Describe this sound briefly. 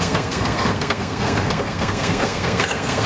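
A miniature steam railway train running along the track, heard from a carriage: a steady clatter and rattle, with the wheels clicking over the rail joints all the way through.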